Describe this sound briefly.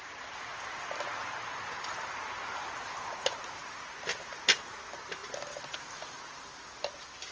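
Chunks of raw potato and carrot dropped by hand into an empty cast-iron Dutch oven, landing as a scatter of sharp, irregular knocks and clicks.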